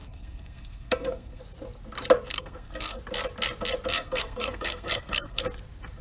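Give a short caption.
Socket ratchet wrench clicking on a pressure washer pump head.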